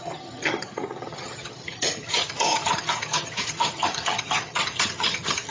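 Whole climbing perch (koi fish) being tossed and rubbed by hand with salt and turmeric in a stainless-steel bowl: rapid clinks and scrapes of the fish against the steel, a few at first, then coming thick and fast from about one and a half seconds in.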